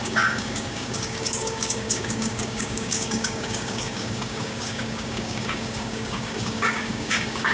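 Sawdust briquette screw extruder running with a steady hum, with irregular sharp clicks and ticks over it.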